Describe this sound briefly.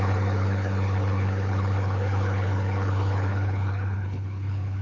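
Yanmar Arashio DE31F boat's inboard diesel engine running steadily under way, a loud low drone over the rush of the wake.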